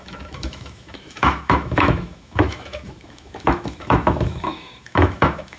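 Wooden rolling pin knocking and thudding against a wooden cutting board while stiff modelling clay is rolled out: about nine sharp, irregular knocks, several in quick pairs.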